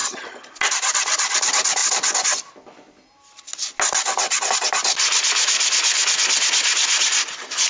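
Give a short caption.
An oak handle piece is rubbed by hand on a sheet of abrasive paper in a few spells of scratchy scrubbing, with short breaks between them and a few light knocks.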